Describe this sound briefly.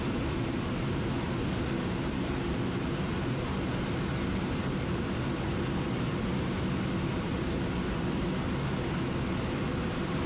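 Steady rush of air over a glider's cockpit in flight, with a low, even engine drone underneath.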